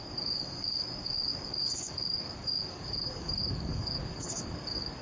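Crickets chirping steadily in a high, pulsing trill about twice a second, over a low background rumble, with two brief high hissing bursts.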